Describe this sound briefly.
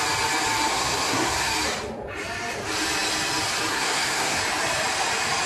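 Electric gear motors of a Huina RC model excavator whining as the machine works.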